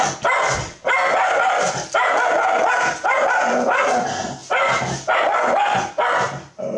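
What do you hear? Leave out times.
A dog barking over and over in quick, loud runs.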